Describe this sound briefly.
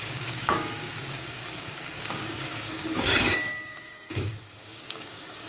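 Chopped capsicum, carrot and beans frying in hot ghee in a metal kadai, sizzling steadily.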